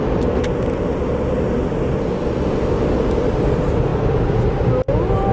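Automatic car wash heard from inside the car: a steady, loud rush of the wash machinery and water spray. After a sudden break about four and a half seconds in, the rush goes on with a faint steady whine as the car passes the dryer blowers.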